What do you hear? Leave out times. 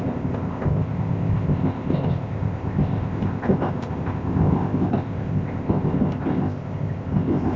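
Electric multiple-unit commuter train running at speed, heard from inside the passenger car: a steady rumble of wheels and motors with frequent clicks and clatter from the wheels over the track.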